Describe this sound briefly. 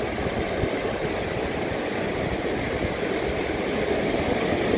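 Steady rushing of surf breaking and washing up a sandy beach, mixed with gusty wind on the microphone.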